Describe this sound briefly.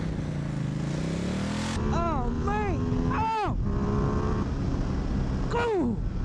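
Ducati XDiavel's V-twin engine running under way with wind noise.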